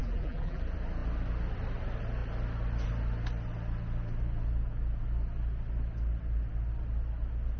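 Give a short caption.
Passenger boat's engines running, a steady low drone heard inside the passenger cabin.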